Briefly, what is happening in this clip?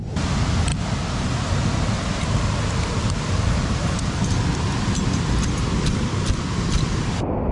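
Steady loud rush of a waterfall close at hand, with now and then a light metallic clink of carabiners and climbing gear.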